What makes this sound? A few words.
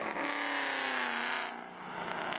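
car engine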